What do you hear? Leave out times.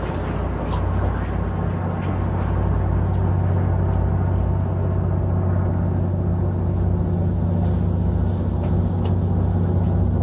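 Low, steady engine rumble with a hum of several tones, slowly growing louder over the half-minute.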